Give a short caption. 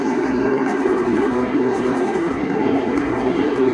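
Pencil tip scratching and rubbing on paper as lines are drawn, over a steady low hum.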